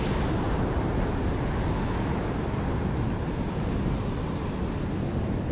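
Ocean surf breaking and washing against a rocky shoreline, a steady rushing noise, with wind buffeting the microphone.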